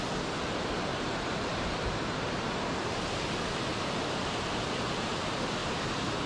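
Water pouring over a concrete dam spillway into the pool below: a steady, unbroken rush.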